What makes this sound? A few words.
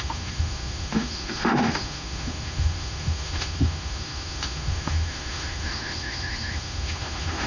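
water splashing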